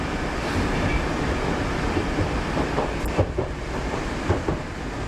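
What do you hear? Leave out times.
Interior of a Moscow Metro 81-765.2 "Moskva" metro car running between stations: a steady rumble of wheels on the rails with occasional clicks over the track.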